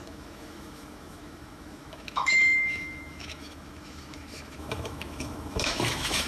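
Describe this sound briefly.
Plastic water bottle of lemon pieces, sugar and water being capped.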